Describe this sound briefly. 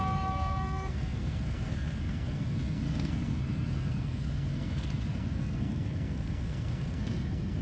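A parade of Harley-Davidson V-twin motorcycles riding past in a steady stream, their engines running with a deep, continuous rumble.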